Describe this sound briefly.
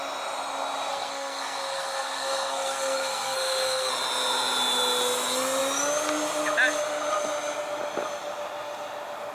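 Motors of a Hangar 9 Twin Otter radio-controlled model airplane in flight.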